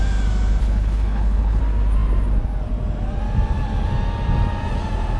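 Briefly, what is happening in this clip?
Heavy low rumble of a moving vehicle and wind.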